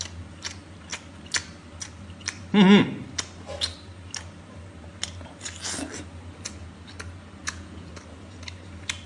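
A person biting and chewing a homemade Chinese cured sausage (lap cheong), with many wet mouth clicks and smacks. A brief loud vocal sound about two and a half seconds in. A steady low hum underneath.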